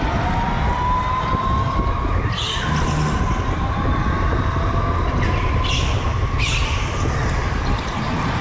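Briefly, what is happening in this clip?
A go-kart heard from on board while racing: a steady rumble of wind and vibration, with the kart's motor whine slowly rising and falling in pitch.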